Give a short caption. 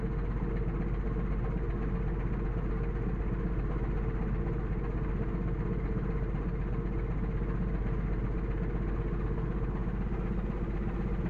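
Fishing vessel's engine and deck machinery running with a steady, unchanging drone.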